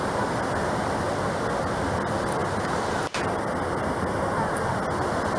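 Steady rush of a waterfall pouring over a rock ledge into its plunge pool, cut off for an instant about halfway through.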